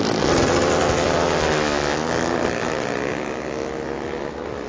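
Drag-racing motorcycle engines launching at full throttle. Their pitch dips and climbs again about two seconds in, then the sound slowly fades as the bikes pull away down the strip.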